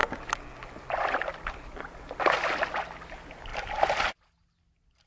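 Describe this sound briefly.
A hooked fish thrashing at the surface beside a boat while a landing net is dipped in for it: several bursts of splashing and sloshing water with a few sharp knocks.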